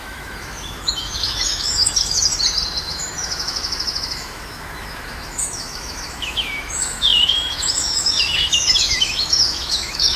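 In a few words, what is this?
squirrel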